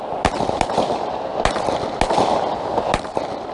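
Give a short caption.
Weco Rain of Glitter 50-shot, 22 mm consumer firework battery firing.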